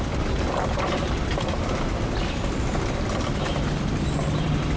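Mountain bike riding along a dirt forest singletrack: a steady rumble of tyres rolling over dirt and wind on the camera microphone, with scattered clicks and rattles from the bike.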